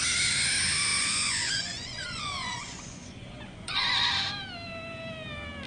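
Two high-pitched wailing cries that slide down in pitch. The first starts suddenly and lasts about three seconds. The second comes about a second later and falls lower.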